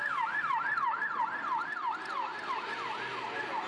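Emergency vehicle siren sounding in fast repeating downward sweeps, about three a second, over the hum of city traffic, fading toward the end.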